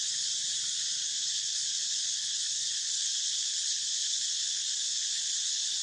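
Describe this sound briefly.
Insect chorus droning steadily at several high pitches.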